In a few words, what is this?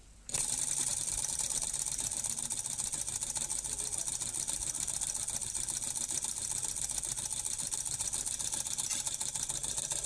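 Stirling engine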